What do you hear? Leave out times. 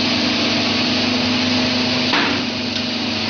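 HFU-3A hydraulic underground core drilling rig running with a steady, loud hum.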